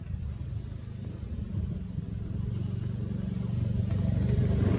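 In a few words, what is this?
vehicle engine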